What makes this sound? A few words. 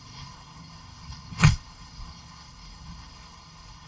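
click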